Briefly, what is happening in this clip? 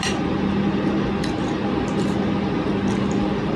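Spoon and fork scraping and clinking on a plate while eating rice.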